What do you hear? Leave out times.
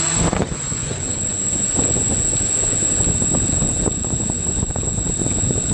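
Homemade quadcopter's electric motors and propellers buzzing in flight, the pitch wavering up and down as it manoeuvres, with a steady high whine above.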